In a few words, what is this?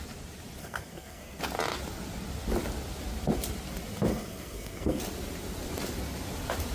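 footsteps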